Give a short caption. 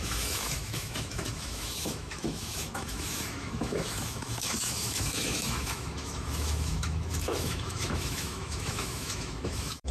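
Food being handled on a metal worktable: scattered light taps and knocks.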